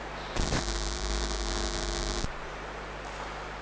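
Loud electrical buzz, like mains hum breaking into the sound system, lasting about two seconds; it cuts in with a few clicks just after the start and cuts off suddenly with a click. A faint steady hum runs beneath it throughout.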